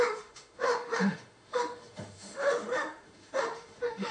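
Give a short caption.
A man barking like a dog.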